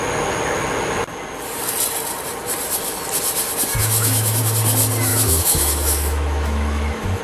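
Dry roasted vermicelli crumbled by hand and sprinkled into a pan of milk: a dry, scratchy crackling rustle that starts about one and a half seconds in and lasts about four seconds.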